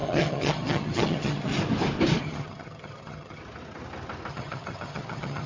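Toy train running along plastic track with a fast, even chugging rhythm that fades away over the second half as the train moves off.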